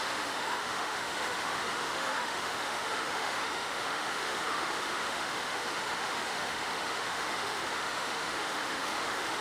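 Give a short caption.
Heavy rain pouring down steadily onto a wet road and paving, an even hiss that holds throughout.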